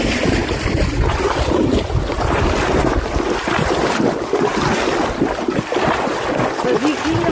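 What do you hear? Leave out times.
Horses wading through shallow floodwater, their hooves sloshing and splashing steadily. Wind buffets the microphone throughout.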